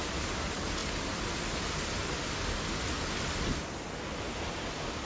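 Steady rushing noise with no clear events, which turns duller about four seconds in.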